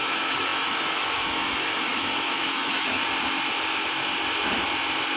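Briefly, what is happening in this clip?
Steady hiss with a faint hum.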